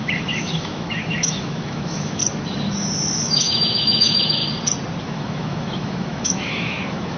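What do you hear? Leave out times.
Small birds chirping.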